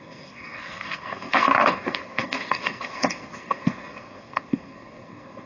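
A page of a paper picture book being turned by hand: a swish of paper that peaks about a second in, followed by a scatter of light paper crackles and ticks.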